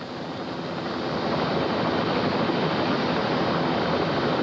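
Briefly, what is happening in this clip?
Army rescue helicopter hovering, its rotor and turbine engine making a steady, loud whir.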